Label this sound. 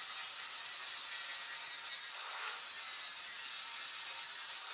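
angle grinder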